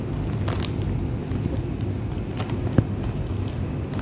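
A plastic candy bag crinkling and rustling as a hand rummages in it: a few scattered sharp crackles, with a cluster near the end, over a steady low background hum.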